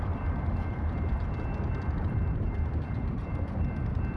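A group of diesel-electric locomotives running light, with no cars, moving slowly. Their engines make a steady heavy low rumble.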